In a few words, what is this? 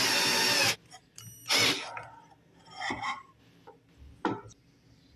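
power drill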